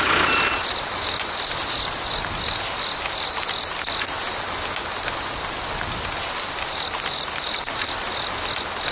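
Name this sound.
motor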